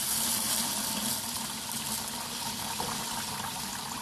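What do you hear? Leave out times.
Tap water running into a metal bowl of rice in a stainless steel sink as the rice is rinsed.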